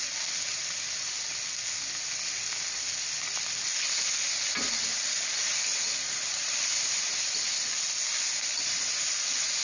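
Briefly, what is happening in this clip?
Bean sprouts and quail eggs sizzling in a hot steel wok as a metal spatula stirs and scrapes them.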